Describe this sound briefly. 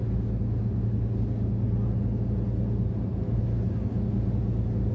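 A boat's engine running steadily under way, heard from on board: an even, unchanging low hum made of several steady tones.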